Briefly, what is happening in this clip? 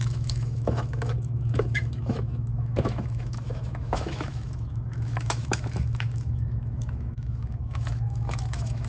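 Hand tools and metal parts clicking, knocking and scraping irregularly as clips and fasteners are worked off a rusty steel truck bumper.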